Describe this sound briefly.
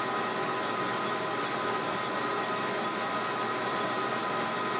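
Benchtop metal lathe running steadily with a whine while a cut is fed across an aftermarket STIHL MS 660 chainsaw cylinder held in the chuck.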